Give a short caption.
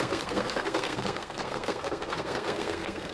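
Soil being poured and spread into a worm-breeding tank.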